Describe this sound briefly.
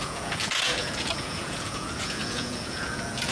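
Rustling and handling noises as a child pulls a wrapped gift out of a school backpack.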